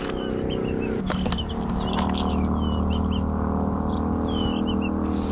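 Wild birds chirping, with many short calls scattered throughout, over a steady low hum.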